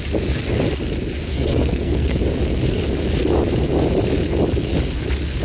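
Bicycle riding over a leaf-covered dirt track: tyres rolling and crunching through dry leaves, with irregular bumps. Wind buffets the microphone, adding a steady low rumble.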